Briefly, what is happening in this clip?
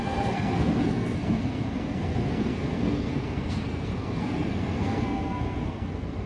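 NS VIRM double-deck electric intercity train running past close along the platform.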